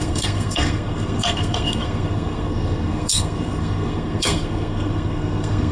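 Utensils clinking against dishes: about half a dozen short, sharp clinks, the two loudest about three and four and a half seconds in, over a steady low hum.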